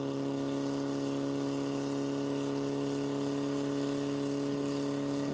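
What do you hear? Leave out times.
Portable fire pump's engine running at high revs as it drives water through the hose lines.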